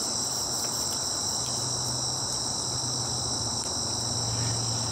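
Steady high-pitched insect chorus, several even tones running together without a break. A low hum joins underneath after about a second and a half.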